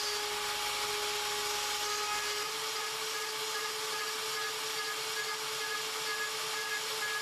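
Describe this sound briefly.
Mafell FM 1000 router spindle on a DIY CNC mill spinning at high speed while an end mill cuts aluminium plate: a steady high whine over the hiss of cutting.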